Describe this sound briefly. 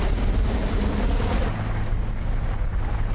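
Helicopter flying low overhead: a loud, heavy rumble of rotor noise.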